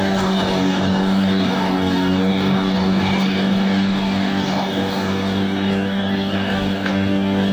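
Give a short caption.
Lasta corded electric lawn mower running steadily while cutting grass: a constant motor hum with the whirr of the spinning blade.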